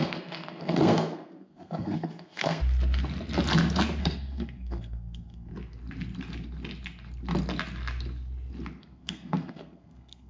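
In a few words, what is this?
chain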